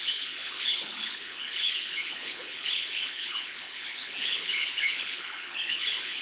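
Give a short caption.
A flock of exhibition budgerigars chattering and warbling together in a steady, dense twitter.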